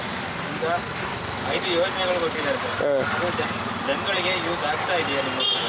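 Steady street traffic noise, with faint voices talking in short stretches in the background.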